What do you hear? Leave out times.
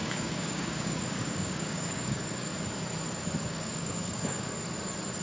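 Steady, high-pitched insect drone that holds one unbroken pitch, over a faint low hum.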